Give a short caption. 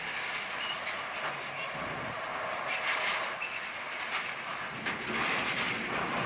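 Container freight train rolling past at close range: a steady rush of wheels on rail, with repeated clicks as the wagons' wheelsets run over rail joints.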